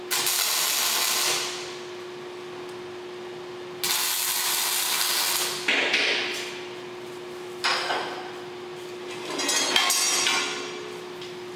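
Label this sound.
welding and hammering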